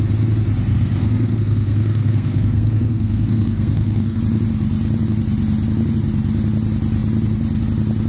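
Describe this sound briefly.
Sportbike engine idling loudly through aftermarket twin under-tail exhaust silencers.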